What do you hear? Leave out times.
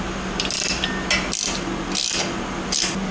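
Hand socket ratchet clicking in irregular short bursts while the exhaust clamps are tightened, over a steady low background hum.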